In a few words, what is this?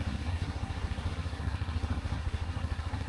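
ATV engine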